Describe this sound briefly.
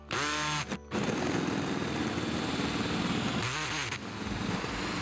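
Cordless drill driving a one-inch hole saw through a thin metal plate backed by plywood. It makes a few short starts, the motor whine rising each time.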